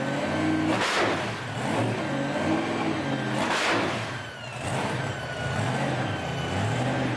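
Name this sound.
car engine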